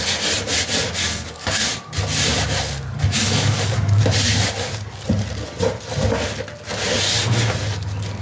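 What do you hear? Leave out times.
A plastic-gloved hand scrubbing the skin of a whole giant gourami in a stainless steel sink, in repeated rubbing strokes.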